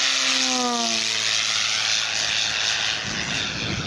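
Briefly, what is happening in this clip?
Propeller of an electric giant-scale RC P-51D Mustang model, a 24x8 two-blade prop with no sound generator, buzzing with a steady pitched tone.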